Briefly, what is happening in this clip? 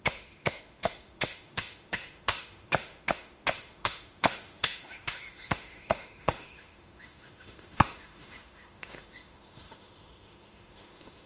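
Wood being chopped with a hand tool: a few single strikes.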